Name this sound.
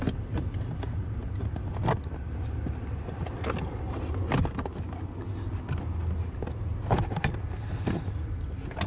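plastic trim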